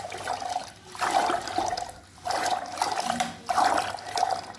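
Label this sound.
churner stirring liquid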